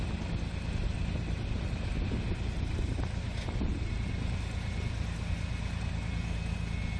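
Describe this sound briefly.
New Holland 8060 combine harvester's diesel engine running steadily, a loud low drone, with a few faint clicks.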